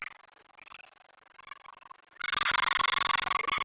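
Crowd of girls' voices cheering and shouting together with clapping, breaking out loudly about two and a half seconds in after a quieter stretch.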